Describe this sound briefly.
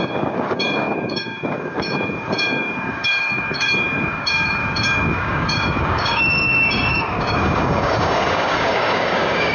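Level-crossing warning bell of AŽD 71 crossing signals ringing in steady, evenly spaced strokes.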